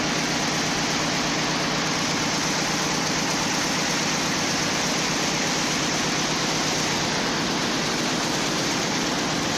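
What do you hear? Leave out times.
Schiffli embroidery machine running, its long rows of needles stitching together in a loud, steady, fast-ticking mechanical clatter.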